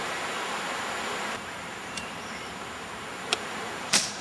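Steady buzzing and hissing of insects, with a short sharp noise near the end.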